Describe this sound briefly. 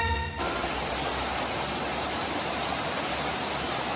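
A shallow, rocky mountain creek running over stones: a steady, even hiss of flowing water.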